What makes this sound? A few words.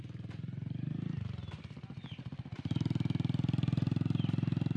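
truck engine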